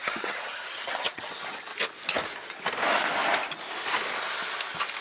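Handling noise: rustling and scraping of a pack and clothing against rock, broken by scattered sharp clicks and knocks, the loudest about one and a half seconds in.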